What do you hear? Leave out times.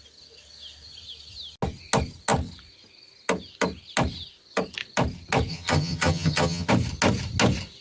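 Hammer driving nails into the pine post and frame of a wooden window. First a few scattered blows.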